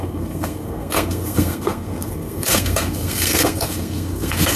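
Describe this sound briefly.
Cardboard snack carton and its wrapped wafer packs being handled: scattered taps, clicks and rustles.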